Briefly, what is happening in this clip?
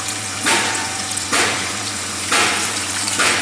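Water pouring from a plastic jug into a tray over a copper scratchplate, rinsing off and neutralising the ammonia patina.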